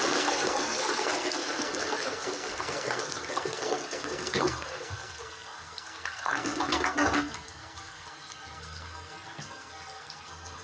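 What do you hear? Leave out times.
Habitat M.R. toilet flushing.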